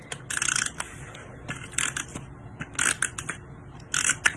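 Adhesive tape runner drawn in several short strokes along the back of a cardstock panel, each stroke a quick rasping, clicking run.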